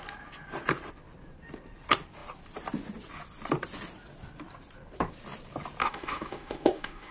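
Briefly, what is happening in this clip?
Plastic drip pan of a small personal refrigerator being handled and fitted back onto the compressor: quiet rustling and clicking of plastic against the metal unit.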